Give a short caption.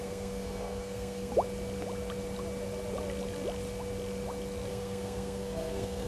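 A steady electrical hum with faint bush ambience and a few small clicks.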